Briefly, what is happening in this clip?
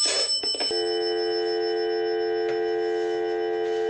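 Clicks and clatter from a Gray/Western Electric 50G three-slot payphone, with a brief bell-like ring from its coin mechanism.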